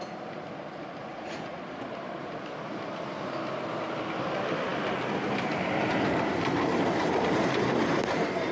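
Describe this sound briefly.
Darjeeling Himalayan Railway narrow-gauge steam locomotive approaching along the roadside track. Its running noise grows steadily louder as it draws near.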